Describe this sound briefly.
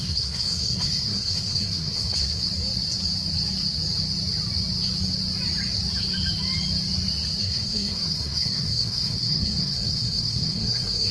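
Steady, high-pitched drone of an insect chorus, with faint, scattered bird chirps and a low rumble underneath.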